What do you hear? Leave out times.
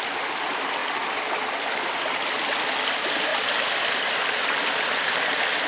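Small taiga stream flowing, a steady rush of water.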